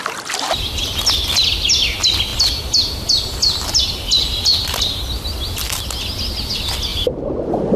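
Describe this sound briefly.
A series of short farmyard clips of chickens clucking and flapping their wings, with small birds chirping.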